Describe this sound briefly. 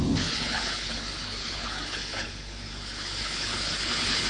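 Steam locomotive letting off steam.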